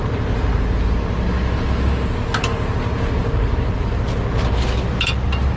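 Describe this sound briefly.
Heavy wrecker's diesel engine idling steadily with a low rumble.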